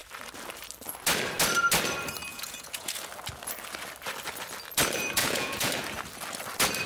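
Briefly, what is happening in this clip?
Gunfire from a competition shooter.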